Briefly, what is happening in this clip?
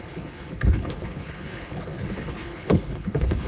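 Boat rocker-switch wiring harness being handled: soft rustling and knocking of wires and crimped connectors, with a few short clicks.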